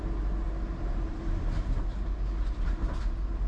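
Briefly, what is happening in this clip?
A car rolling slowly through the Eurotunnel shuttle's carriages, heard as a steady low rumble with a constant hum.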